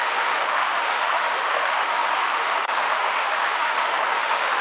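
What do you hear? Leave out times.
Small stream running over rocks in little cascades: a steady, even rush of water that never changes.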